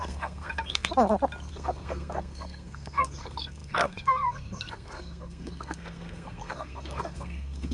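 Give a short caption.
Hens and roosters clucking in short calls around a dish of chicks, with many short sharp taps mixed in as beaks peck at the dish.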